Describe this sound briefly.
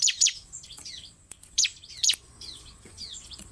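Bar-winged prinia (ciblek) calling: sharp, high chirps in short groups.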